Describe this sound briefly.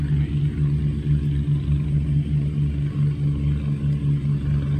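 An engine running steadily nearby: a low, even drone with a fast throb.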